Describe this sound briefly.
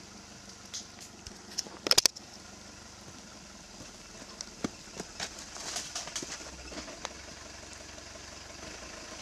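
Toyota Bandeirante 4x4 engine running at low revs, slowly growing louder as the truck crawls closer over rough trail ground.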